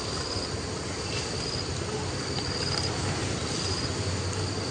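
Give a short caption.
Insect calling faintly.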